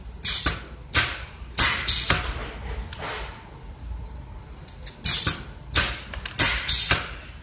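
Small glass vials with flip-top caps being handled, clinking against each other and knocking on the vial crimper's metal base plate and the bench: a series of sharp clicks and clinks, in two bunches, one early and one in the second half.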